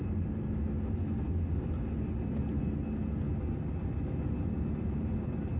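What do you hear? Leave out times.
Airbus A319 jet engines and airflow heard from inside the cabin over the wing during the climb after takeoff: a steady, loud, low roar with a hum that pulses slowly and regularly.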